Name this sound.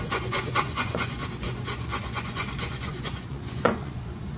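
grater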